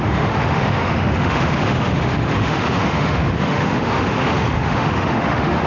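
Steady, loud rush of wind over the onboard camera's microphone on a Sky Surfer RC glider flying in an unpowered glide.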